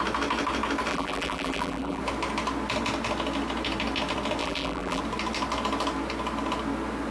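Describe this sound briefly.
Typing on an LCK75 custom mechanical keyboard fitted with lubed and filmed C3 Kiwi tactile switches, lubed C3 stabilizers and Drop MT3 Jukebox keycaps: a continuous run of keystrokes.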